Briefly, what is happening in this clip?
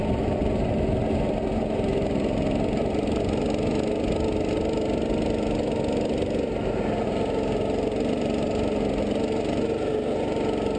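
Quad bike (ATV) engine running continuously under load, its pitch rising and falling with the throttle, heard from the machine itself over a constant low rumble of the ride.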